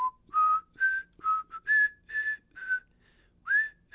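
A person whistling a tune to himself: a slow run of about ten clear single notes, one sliding up in pitch near the end.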